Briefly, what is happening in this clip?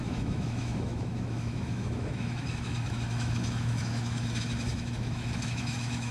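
Large diesel engines of maize harvesting machinery running steadily under load, a constant deep hum over a rushing, mechanical noise.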